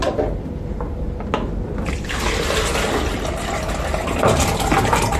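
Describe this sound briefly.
Pickle brine poured from a large plastic jar into a plastic bucket.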